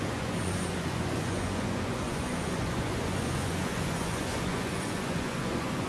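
Taiwan Railway electric commuter train pulling slowly out of the station: a steady low hum under loud, even rushing noise, with a faint high whine coming and going.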